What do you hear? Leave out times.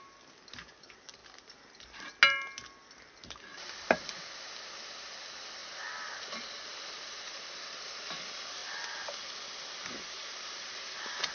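Cooking in an iron kadai over a wood fire: clicks and knocks of a metal spatula against the pan.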